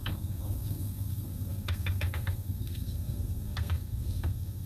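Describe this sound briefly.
Side-cut can opener being turned in small steps on the bottom of a pressurized aerosol can, giving sharp, irregular clicks and ticks.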